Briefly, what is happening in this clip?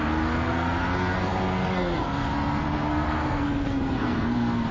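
Yamaha MT-15 single-cylinder motorcycle engine accelerating.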